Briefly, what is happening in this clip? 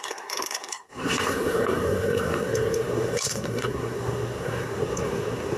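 Matcha cream squeezed from a plastic piping bag into a baked bun.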